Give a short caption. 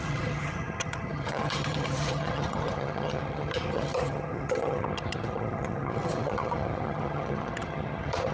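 Hand tools and metal parts clicking and knocking irregularly as a carburetor and air-filter box are taken off a GY6 go-kart engine.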